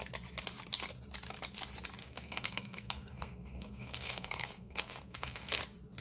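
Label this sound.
card pack wrapper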